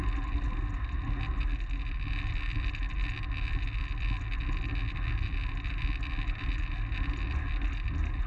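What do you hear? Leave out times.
Steady wind rush and low rumble on a track-bicycle-mounted action camera at race speed, with the hum of tyres rolling on the concrete velodrome surface.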